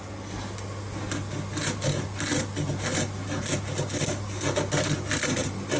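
Pencil scratching on a wooden bass neck blank as the headstock outline is drawn: an irregular run of short quick strokes starting about a second in.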